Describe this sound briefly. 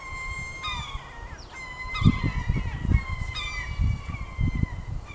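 A bird calling over and over.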